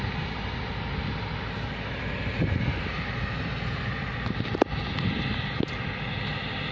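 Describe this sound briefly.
Diesel locomotive rumbling as it approaches.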